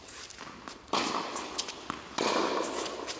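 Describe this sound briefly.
Tennis ball struck back and forth by racquets during a rally on an indoor court.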